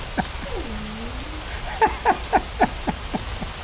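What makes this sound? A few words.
rain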